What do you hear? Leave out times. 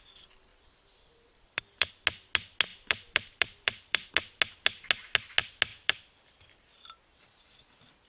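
A metal pick chipping at stone around an embedded crystal.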